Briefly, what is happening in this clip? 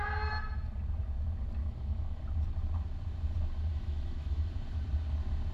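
Kawasaki Ninja 400 parallel-twin engine running at low revs as the bike rolls slowly along pit lane.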